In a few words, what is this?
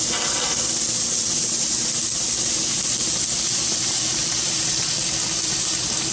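frying food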